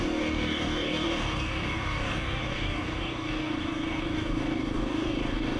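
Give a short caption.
A 230cc four-stroke single-cylinder trail bike engine running at a steady pace.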